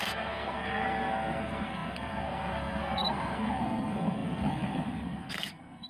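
AS365 N3 Dauphin helicopter flying away, a steady turbine and rotor sound that fades out near the end. Two sharp clicks, one just after the start and one about a second before the end.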